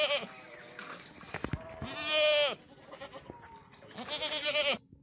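Goats bleating: three wavering bleats, the loudest and longest about two seconds in.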